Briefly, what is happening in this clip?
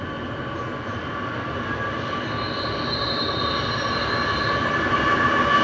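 A Qube steel freight train hauled by three QL-class C44aci diesel locomotives approaching and growing steadily louder: a low rumble with a steady high-pitched whine on top.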